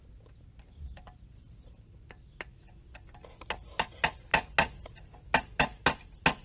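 Claw hammer tapping a screwdriver against the armored-cable fitting at the bottom of a metal electrical disconnect box, driving it tight. A few faint light taps at first, then sharp metallic strikes about three to four a second from about halfway, with a short break.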